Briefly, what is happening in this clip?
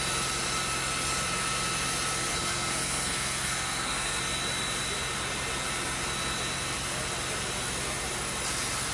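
Fire-truck engines running steadily, a dense, unbroken drone with a constant high whine over it.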